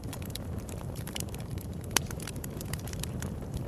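Crackling fire: a steady low rumble with scattered sharp pops, one louder pop about two seconds in.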